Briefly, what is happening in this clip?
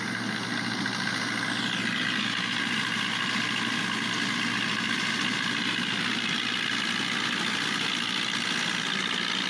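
Tractor engine running steadily while driving a straw chopper machine that cuts wheat stubble and blows the chopped straw into a trolley: a continuous mechanical drone with a dense hiss over it.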